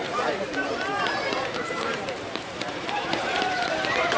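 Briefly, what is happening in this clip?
Overlapping chatter and calls from several people, players and spectators talking at once, with a few short sharp clicks.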